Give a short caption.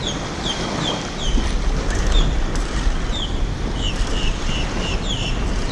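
Wind buffeting the microphone over small waves lapping on a sandy shoreline, a steady rushing noise.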